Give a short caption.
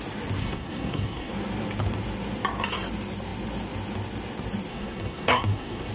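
Pork pieces deep-frying in hot oil in an aluminium pot: a steady sizzle and bubbling, with a few short, sharp clicks scattered through.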